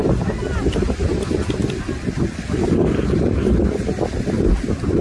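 Wind buffeting the microphone: a low, uneven noise rising and falling in gusts. A distant voice calls out briefly near the start.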